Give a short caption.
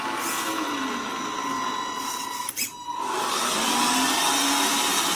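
Tamiya 1/14 Knight Hauler RC tractor truck driving, its electric motor and geared drivetrain whining in a series of runs that stop briefly about half a dozen times. The pitch rises and falls as the truck speeds up and slows down.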